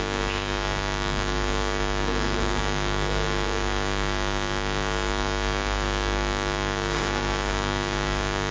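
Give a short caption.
Steady electrical mains hum with many overtones, with a few faint knocks.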